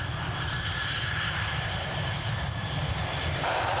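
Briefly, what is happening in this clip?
Twin turbofan engines of a Bombardier Global 7500 business jet at takeoff power.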